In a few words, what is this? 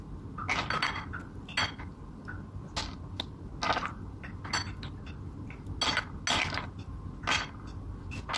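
snail shells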